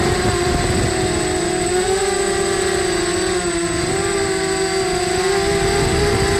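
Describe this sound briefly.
Small RC quadcopter's electric motors and propellers whining steadily, heard from its own onboard camera, the pitch dipping and rising slightly with throttle changes.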